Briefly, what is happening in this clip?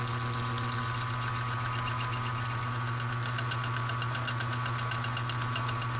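Milling machine running.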